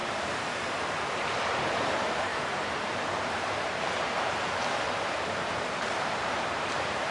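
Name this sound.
fountain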